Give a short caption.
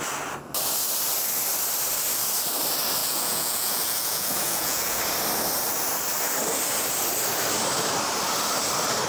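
Pressure washer spraying a jet of water onto a car, a steady hiss. It changes abruptly several times as the shots cut.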